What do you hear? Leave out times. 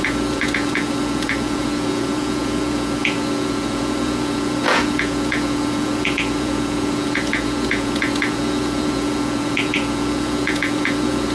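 Irregular light clicks of a finger tapping on a smartphone touchscreen, several in quick pairs and runs.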